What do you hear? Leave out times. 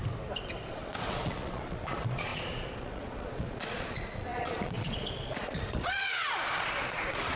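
Badminton rally: irregular sharp racket strikes on the shuttlecock and footfalls and shoe squeaks on the court floor, echoing in a large hall.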